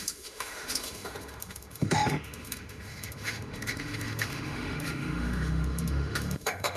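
Clinks of dishes or pots with a sharp knock, and a low engine-like hum that swells for a few seconds and then cuts off suddenly.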